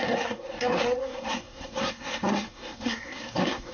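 A metal ladle stirring thick onion-tomato masala in a large aluminium pot, scraping the bottom in repeated rasping strokes with an occasional sharp clank against the metal.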